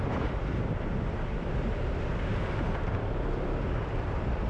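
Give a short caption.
Steady wind noise rumbling on a GoPro's microphone from riding a Honda PCX 150 scooter, with road and traffic noise underneath.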